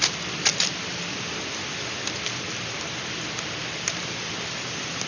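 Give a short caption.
Scattered sharp clicks and light knocks from a small metal can hobo stove.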